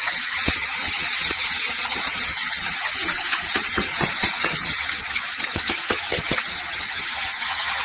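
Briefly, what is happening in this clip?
Oil sizzling steadily in a non-stick kadai under a mix of onion and tomato, with two eggs added to the pan. A few light clicks are heard, likely a utensil against the pan.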